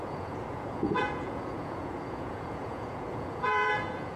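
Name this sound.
car horn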